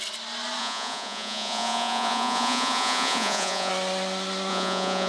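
Rally car engine running hard as the car accelerates past, its note climbing steadily and then dropping sharply about three seconds in, as at a gear change. The note holds, then falls away again near the end.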